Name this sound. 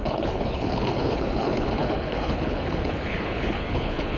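skateboard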